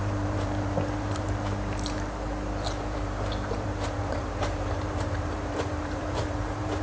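Close-miked eating sounds of a tomato slice dipped in sauce being chewed: soft wet smacks and small mouth clicks scattered throughout, over a steady low hum.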